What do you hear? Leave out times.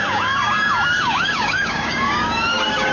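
Several British police vehicle sirens sounding together.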